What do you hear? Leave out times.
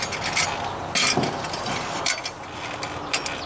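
Irregular metal clicks and clanks as a collar is fitted and fastened around a wood-stove chimney pipe.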